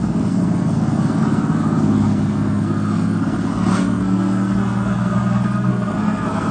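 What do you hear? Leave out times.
Ram 2500's 6.7 Cummins turbo-diesel inline-six running while the truck drives at road speed, heard from the cab with the windows down, along with road and wind noise. Its steady drone shifts to a new pitch a few times.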